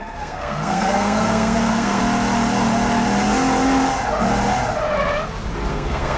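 A car's tires squealing over its running engine, a long wavering screech that builds up about a second in and eases near the end.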